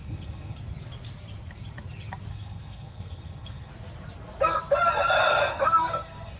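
A rooster crowing once, a loud call of about a second and a half that starts about two-thirds of the way through, over a steady low background rumble.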